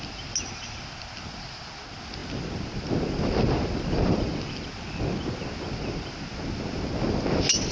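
Wind buffeting the microphone, swelling about two and a half seconds in. Near the end comes one sharp crack of a driver striking a golf ball off the tee.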